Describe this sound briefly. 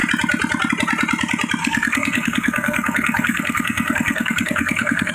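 Single-cylinder diesel stationary engine running steadily, driving a belt-driven irrigation water pump, with a fast, even chugging beat.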